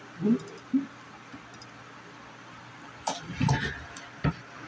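Handling clicks and knocks: two soft low thumps near the start, then a few sharp clicks and taps later on, the loudest about two-thirds of the way through.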